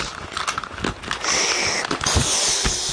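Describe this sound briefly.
Rustling and knocking of small plastic toy figures being shaken about on a blanket, with a few dull handling thumps.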